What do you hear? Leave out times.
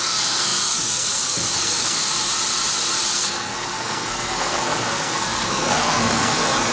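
Hwacheon D2-5AX machining centre's automatic work changer swapping a pallet onto the table, heard inside the machine enclosure: a loud, steady hiss over machine running noise.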